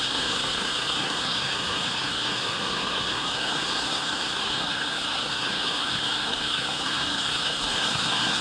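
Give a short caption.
Enduro motorcycle engine running steadily at a constant cruising speed, with wind rushing past a helmet-mounted camera.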